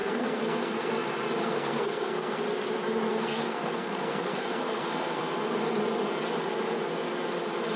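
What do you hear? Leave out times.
A swarm of bees buzzing steadily, a dense drone.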